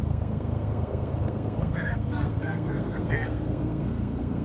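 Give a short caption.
Motor of a small flat-bottomed river boat running steadily under way, a loud continuous drone.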